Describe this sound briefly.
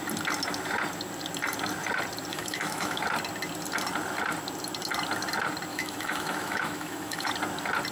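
Keurig 2.0 coffee brewer mid-brew.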